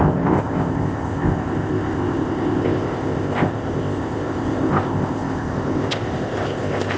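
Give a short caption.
Diesel engines of dump trucks and an excavator running steadily, with scattered knocks and clanks.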